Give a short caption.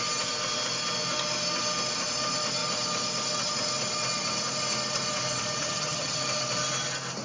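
Jet 20-inch bandsaw running a carbide-tipped Laguna Resaw King blade, resawing a slab off a dogwood log: a steady motor hum with the cutting noise of the blade in the hardwood.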